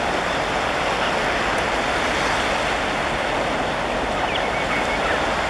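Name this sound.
surf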